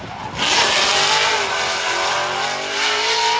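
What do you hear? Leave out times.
Ford Mustang drift car sliding sideways: the engine revs rise and fall in repeated loud surges while the rear tyres squeal and skid, spinning up smoke.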